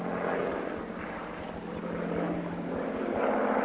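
De Havilland Mosquito, a twin-engined propeller aircraft with Rolls-Royce Merlin piston engines, flying over with a steady engine drone that swells near the end.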